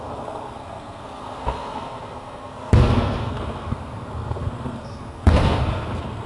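Aerial firework shells bursting: two loud booms about two and a half seconds apart, each followed by a fading echo, with a softer thump about one and a half seconds in.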